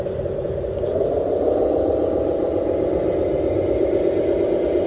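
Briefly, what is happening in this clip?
Radio-controlled 8x8 dump truck unloading.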